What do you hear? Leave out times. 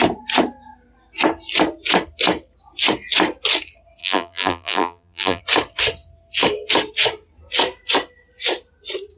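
Kitchen knife chopping peeled bottle gourd and potatoes on a plastic cutting board.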